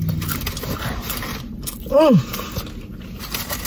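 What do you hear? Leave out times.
Mouth sounds of eating: chewing and biting on food.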